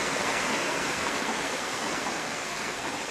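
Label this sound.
birds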